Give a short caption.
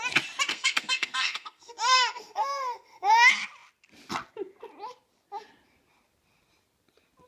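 Baby laughing uncontrollably in long, repeated fits of high-pitched laughs.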